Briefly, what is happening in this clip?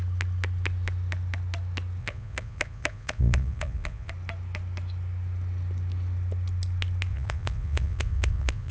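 Close-miked mouth sounds.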